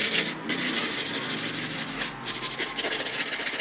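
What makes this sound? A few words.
scrub brush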